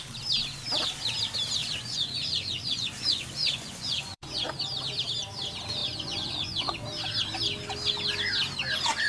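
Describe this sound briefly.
A brood of chicks peeping continuously, a rapid overlapping stream of high, falling peeps, with a hen's lower clucks now and then.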